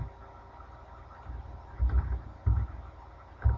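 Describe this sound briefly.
Computer keyboard keystrokes and mouse clicks, heard as irregular dull thumps in small clusters with short pauses between.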